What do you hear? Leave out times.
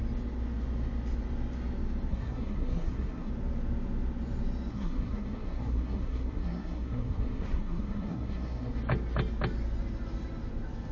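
Car driving slowly, heard from inside the cabin: a steady low drone of engine and road noise.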